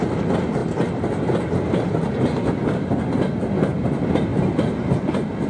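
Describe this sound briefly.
An LMS Ivatt Class 2MT 2-6-0 steam locomotive passes close by with fast, even exhaust beats.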